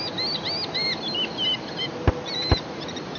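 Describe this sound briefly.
Birds chirping in short repeated arched notes.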